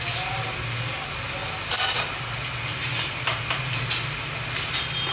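Electric smokeless grill humming steadily as eggplants roast on its rack, with a few scattered pops and ticks, the loudest about two seconds in.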